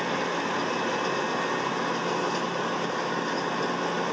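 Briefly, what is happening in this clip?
Massey Ferguson 7360 PL combine harvester running steadily under load while harvesting, its engine drone mixed with the whine of the threshing and cutting mechanism.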